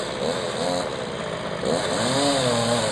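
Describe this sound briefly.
Small two-stroke engine, a chainsaw, revving up and down in repeated surges.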